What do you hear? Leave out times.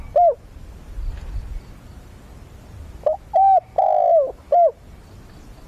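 Spotted dove cooing.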